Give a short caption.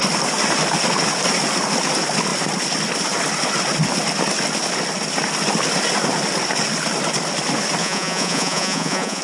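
Mountain bike riding fast down a muddy woodland trail.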